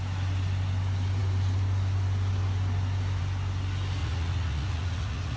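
The 1985 Mercury Grand Marquis's 5.0-litre V8 engine running steadily at idle, a constant low hum.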